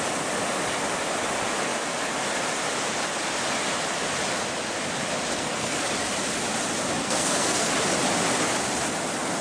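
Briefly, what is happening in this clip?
Ocean surf: waves breaking and washing in as a steady rushing noise.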